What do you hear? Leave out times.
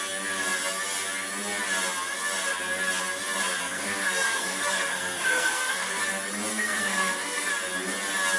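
Angle grinder with a wire brush running steadily against a rusty steel sheet, scrubbing off the rust. Its motor whine wavers slightly in pitch as the brush is pressed and moved over the metal.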